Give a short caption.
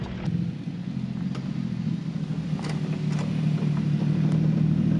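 1991 Honda Acty kei truck's small three-cylinder engine running steadily at low speed, heard from inside the cab.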